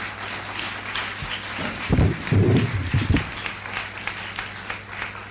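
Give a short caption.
Audience applauding.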